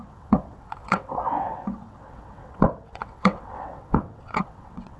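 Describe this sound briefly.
Homemade knife point stabbed repeatedly into a wooden board, about a dozen sharp strikes at an uneven pace.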